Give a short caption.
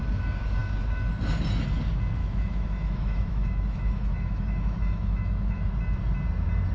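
Intermodal freight train cars rolling steadily past at close range: a heavy, unbroken rumble of wheels on rail, with thin, steady high-pitched tones running over it.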